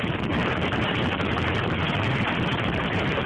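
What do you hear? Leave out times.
Steady wind rush over the microphone of a 2002 Suzuki TL1000R under way, with the bike's V-twin engine running underneath.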